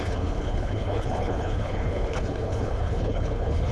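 Steady rumble of a motorcycle riding along: engine and road and wind noise mixed, with no break.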